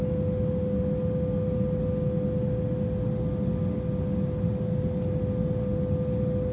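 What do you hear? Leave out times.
Cabin noise inside an Embraer regional jet on descent: a steady rush of airflow and turbofan engines with a constant whine.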